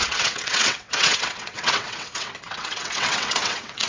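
Clear plastic bag crinkling and rustling in a run of uneven scrunches as it is pulled off a microscope focus arm.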